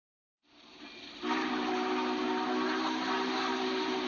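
A train whistle sounding one long multi-note chord over a steady rush of noise. It fades in about half a second in, swells to full strength at about a second and a half, and breaks off briefly near the end.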